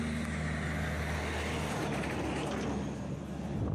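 A big truck passing close by on the road, loud: a low engine hum that fades about halfway through while a rush of tyre and air noise builds.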